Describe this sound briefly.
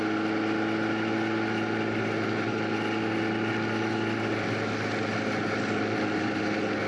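Vehicle engine running at a steady cruise, its pitch drifting slightly up and down, over constant wind noise.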